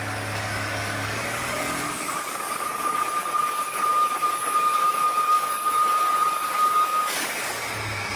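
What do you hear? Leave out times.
Turbocharged Pontiac Grand Prix 3800 V6 running hard on a chassis dyno.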